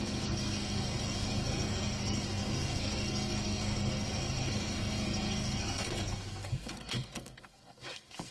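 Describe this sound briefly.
Volvo 245 engine idling steadily, running almost smoothly but not perfectly.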